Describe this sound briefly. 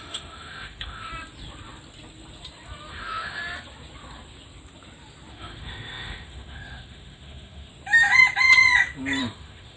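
Roosters crowing.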